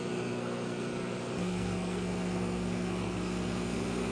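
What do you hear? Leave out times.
Turbocharged 60 kW standby generator engine running steadily at full load on a load bank, a loud even drone.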